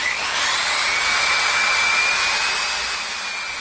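Electric hand drill spinning up with a rising whine, then running steadily with a rasp as it turns 80-grit emery cloth on a rod inside a steel bicycle chainstay tube to polish the bore. The sound eases off a little near the end.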